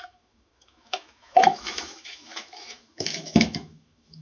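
Plastic paint cups being handled and set down on a tabletop: a few scattered light clicks and knocks, the loudest about one and a half seconds in and another cluster about three and a half seconds in.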